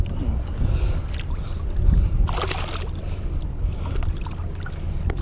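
Wind rumbling steadily on the microphone, with water sloshing as a bass is held in the lake and released, and a short splash about two seconds in.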